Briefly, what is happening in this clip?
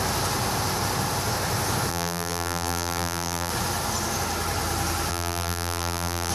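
Mercedes-Benz heavy truck diesel engine running steadily as the truck drives close by.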